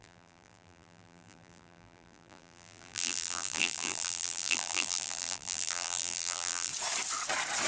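Water spraying hard from a PVC car-wash wand against an SUV's wheel and side panels, a loud steady hiss. The hiss starts suddenly about two and a half seconds in, after a quiet stretch with faint handling clicks, and briefly drops out once a few seconds later.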